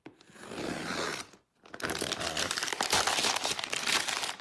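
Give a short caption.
Thin green wrapping paper being torn and crinkled off a cardboard box by hand. A few scrapes and rustles come first.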